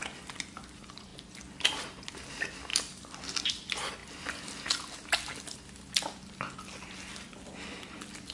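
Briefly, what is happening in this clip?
A person eating stewed lamb on the bone: irregular bites and chewing, a string of short wet clicks and snaps at uneven intervals.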